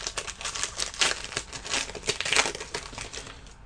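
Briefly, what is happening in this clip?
A plastic trading-card pack wrapper being crinkled and torn open by hand.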